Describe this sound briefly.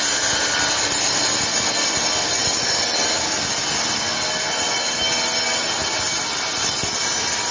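Steady, harsh rasping noise like a tool sawing or grinding.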